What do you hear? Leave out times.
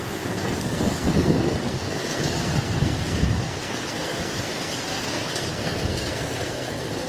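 Heavy typhoon rain pouring steadily.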